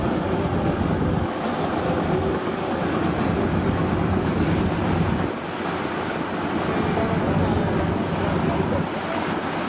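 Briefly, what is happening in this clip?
Water rushing and splashing in the bow wave of a large multi-deck passenger river launch under way, over a low steady engine drone, with wind buffeting the microphone.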